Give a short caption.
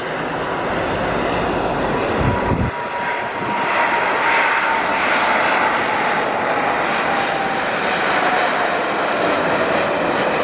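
Airbus A330-900neo's Rolls-Royce Trent 7000 jet engines on landing.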